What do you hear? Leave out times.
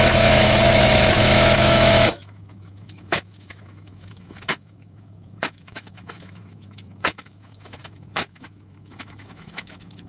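Pneumatic staple gun firing staples into chicken wire and a wooden frame.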